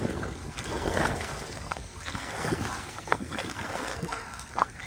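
Wind rumbling on the microphone over shallow seawater, with a few small splashes and sloshes.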